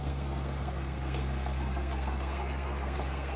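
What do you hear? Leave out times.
Diesel engine of heavy earthmoving machinery running steadily under load, its low drone easing and swelling a little at times.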